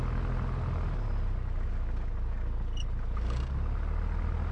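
Light aircraft's piston engine idling on the ground, heard inside the cockpit; its note changes slightly about a second in as the throttle is adjusted.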